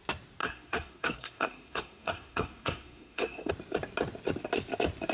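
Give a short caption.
Small hatchet chopping the corners off a green tan oak handle blank held upright on a chopping block.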